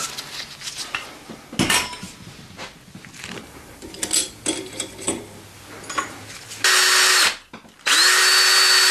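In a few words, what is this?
drill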